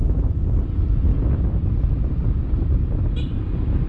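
Wind buffeting the microphone of a GoPro on a moving motorbike: a loud, steady low rumble. A brief high chirp cuts through about three seconds in.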